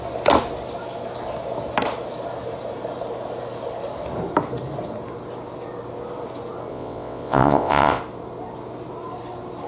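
A few sharp knocks and clicks of small hard objects on a hard surface, the loudest a quick double knock about seven and a half seconds in, over a steady low hum.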